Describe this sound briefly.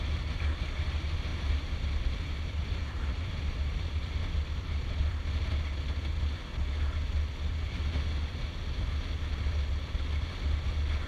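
Stallion Centaur 250 Max motorcycle cruising at road speed, its engine running steadily under a constant rush of wind and road noise.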